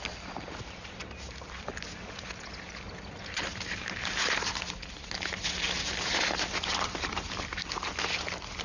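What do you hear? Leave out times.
Hands rustling paper banknotes and pulling at loose cushion stuffing.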